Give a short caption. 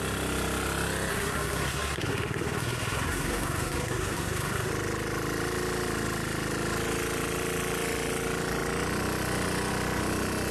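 Mud-Skipper longtail mud motor's modified Honda GX200 single-cylinder engine, fed by a Tillotson TCT mechanical fuel injection carburetor, running steadily while driving the jon boat on the water.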